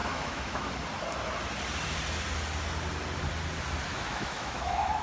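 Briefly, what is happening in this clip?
City street traffic noise: a steady low rumble of vehicle engines with hiss of passing cars and some wind on the microphone.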